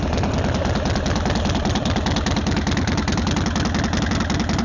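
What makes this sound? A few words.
motorcycle engine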